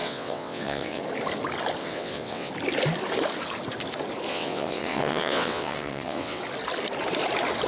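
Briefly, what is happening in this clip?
Water swishing and splashing around a small wooden canoe as it is paddled by hand with a wooden paddle, the sound swelling with the strokes.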